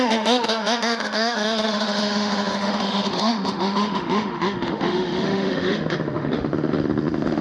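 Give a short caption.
Racing motorboat engine running hard.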